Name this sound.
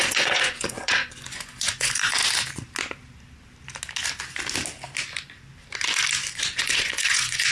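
candy cutting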